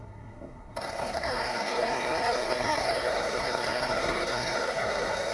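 Violet ray high-frequency electrotherapy machine switched on about half a second in: a sudden, steady electrical buzz that swells slightly and then holds.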